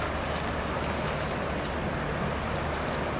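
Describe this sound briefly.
Steady waterside ambience: gentle water movement with a low rumble of wind, even throughout, and no calls from the black swan.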